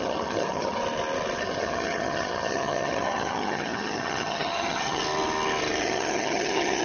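Brand-new DevonPro 58cc two-stroke chainsaw with a 22-inch bar running at speed on its first test run. Its engine pitch rises a little about four and a half seconds in.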